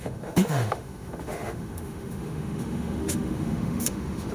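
Low rumble of a motor vehicle that grows louder and then holds steady, with one sharp knock about half a second in and a few faint light clicks later.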